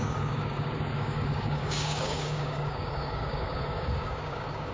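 Heavy rescue fire truck (2020 Spartan Gladiator/SVI) diesel engine running steadily, with a short burst of air hiss about two seconds in.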